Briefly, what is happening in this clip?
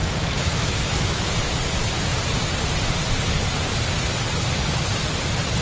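Waterfall swollen with heavy rain: a loud, steady rush of falling and churning water.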